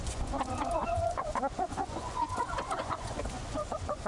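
A flock of domestic laying hens clucking, with many short calls overlapping over a steady low rumble.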